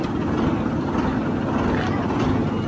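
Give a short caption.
Steady low rumbling background noise, even throughout.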